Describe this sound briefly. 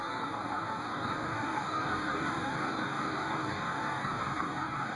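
Ford F-250 Power Stroke V8 turbodiesel idling steadily.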